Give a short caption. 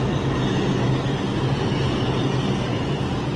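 New York City subway train of R142 cars pulling into the station.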